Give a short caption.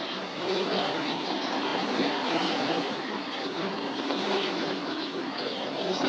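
Freight train of autorack cars rolling past close by: a steady rumble and clatter of steel wheels on the rails, with short high squeaks repeating throughout.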